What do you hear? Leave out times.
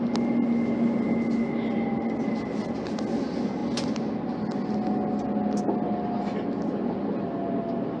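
Inside a Class 185 diesel multiple unit under way: a steady rumble of wheels on the rails and the underfloor diesel, with drawn-out whining tones that sink slowly in pitch as the train slows on its approach to a station.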